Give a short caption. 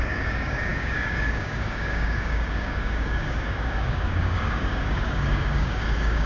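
Outdoor street ambience: a steady rumble of vehicle traffic with a faint, thin whine running through it.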